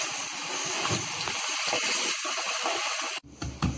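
Onions frying in hot oil in a kadai, a steady sizzle. About three and a half seconds in the sizzle cuts off and a few sharp knocks begin: garlic being crushed on a wooden board.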